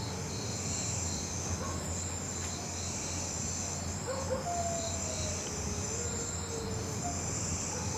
Soundscapes > Nature
Night Alley Ambience – Crickets and Distant Dogs (Goa)